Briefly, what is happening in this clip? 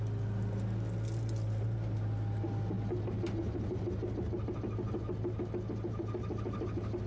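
Hitachi ZAXIS 75UR compact excavator's diesel engine running steadily under working load, heard from inside the cab as a loud, even drone. A few brief clatters and scrapes come from the bucket working gravel and soil.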